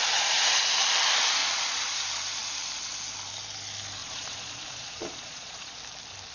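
Hot ghee with fried cashews and raisins poured from a small tempering pan into coconut-milk dal payasam, sizzling loudly at once and then slowly dying away.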